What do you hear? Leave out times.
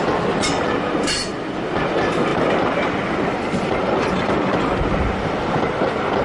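Coaches behind steam locomotive 5224 rolling past close by, their wheels clicking in a regular beat over the rail joints.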